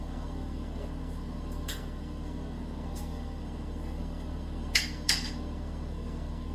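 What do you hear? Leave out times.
A steady low hum, unchanging throughout.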